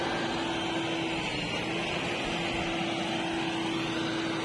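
JCB 3DX backhoe loader's diesel engine running steadily under load, with a steady whine over the engine noise.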